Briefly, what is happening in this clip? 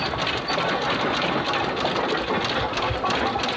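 1913 John Fowler steam ploughing engine running under steam, its flywheel turning, with a loud, steady, busy clatter full of small clicks.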